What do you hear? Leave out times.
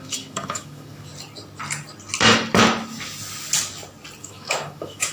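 Eating at a table: scattered clicks and rustles as banana-leaf-wrapped rice cakes and a plate are handled.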